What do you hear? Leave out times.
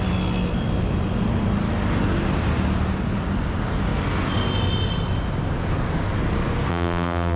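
Motorcycle taxi running through city traffic: a steady rumble of engine, tyres and surrounding vehicles.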